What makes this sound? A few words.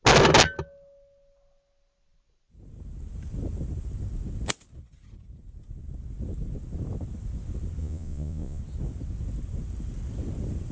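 shotgun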